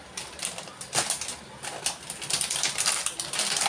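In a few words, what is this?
plastic wrapper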